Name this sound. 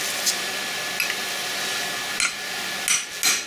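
metal pins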